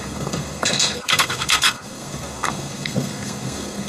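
Short scratches and clicks of a bit brace and auger bit being set and turned against a wooden Windsor chair arm rail, with a quick cluster of them about one and a half seconds in.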